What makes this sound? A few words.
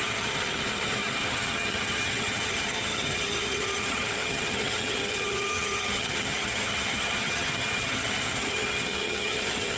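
CNC router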